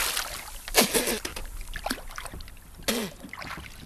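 Water splashing beside a kayak as a released jack crevalle kicks away, followed by a couple of sharp knocks about one and three seconds in.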